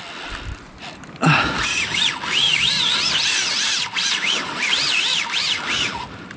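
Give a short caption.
Daiwa Saltiga spinning reel working under the load of a hooked bluefin tuna.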